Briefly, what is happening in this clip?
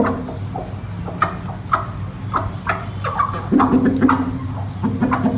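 Aseel chickens clucking in many short, repeated calls, over a steady low hum.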